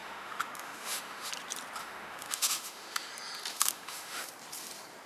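Irregular small crackles and scrapes of a thin cord being wrapped and pulled tight around a tree trunk, rubbing on the bark as it is handled, over a faint steady hiss.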